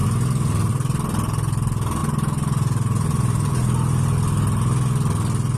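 Engine of a motorised outrigger boat running steadily at cruising speed, over a constant hiss of wind and water.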